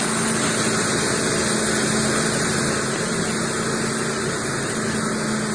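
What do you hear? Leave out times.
Steady hiss with a faint low hum running under it, with no distinct knocks or clicks.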